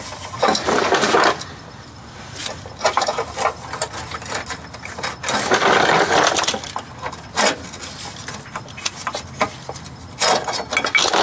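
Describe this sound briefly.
Intermittent metal clicks, clinks and short scraping as a new canister fuel filter is worked into its metal bracket and its hose clamp is tightened with a flathead screwdriver.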